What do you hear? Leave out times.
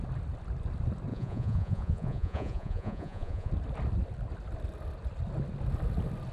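Wind rumbling and buffeting on the microphone aboard a Sunfish sailing dinghy, over water splashing against the hull, with a few sharp splashes or knocks standing out.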